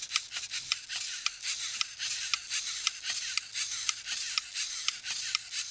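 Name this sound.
metronome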